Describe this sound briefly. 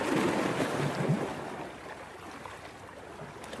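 Ocean surf.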